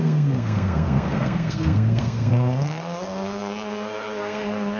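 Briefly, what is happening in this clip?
1994 Subaru Impreza rally car's flat-four boxer engine running hard at high revs, its pitch dropping sharply and climbing again several times.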